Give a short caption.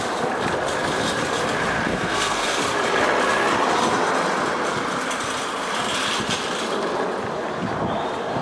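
Shopping trolley rattling as its wheels roll across car park asphalt, a steady clattering noise with many small clicks.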